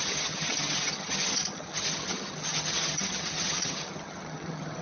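Live crawfish being emptied into a cooking pot: scattered sharp clicks and clatters of shells against the pot, stopping about four seconds in.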